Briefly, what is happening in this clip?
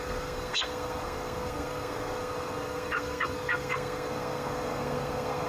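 American robin giving short, sharp chirps at intervals: a single call.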